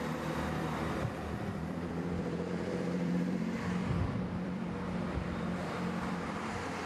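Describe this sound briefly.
GWR Turbo diesel multiple unit pulling out and running away over pointwork, its underfloor diesel engines droning steadily under power while the wheels knock over the rail joints and crossings.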